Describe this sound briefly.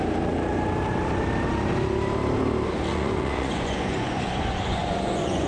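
Go-kart engine heard from onboard during a lap.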